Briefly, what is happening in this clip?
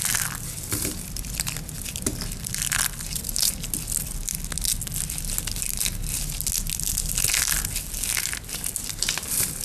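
Dry soap curls being crushed and broken apart.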